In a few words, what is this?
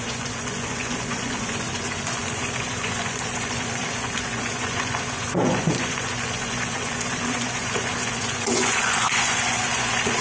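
frying food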